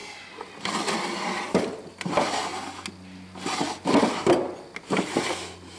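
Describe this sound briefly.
Wooden drawers of an old parts cabinet being pulled open and pushed shut: a series of scraping bursts of wood sliding on wood.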